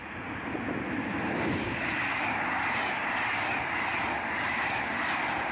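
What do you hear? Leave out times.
Electric locomotive-hauled train approaching and running through a station: a swelling rumble and rush of steel wheels on rail with a fast, even clatter over the rail joints.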